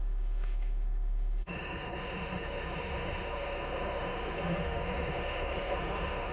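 A steady low hum for about two seconds, then an abrupt change to a loud, steady drone with several held tones: a drain-jetting machine running with its high-pressure hose fed into the pipe.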